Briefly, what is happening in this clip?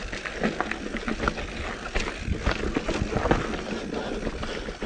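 Mountain bike riding down a rocky dirt trail: tyres crunching over dirt and loose stones, with a constant run of small knocks and rattles from the bike and an uneven low rumble underneath.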